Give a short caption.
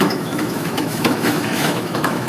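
Ragdoll kittens scuffling on a corrugated cardboard cat scratcher and a hardwood floor.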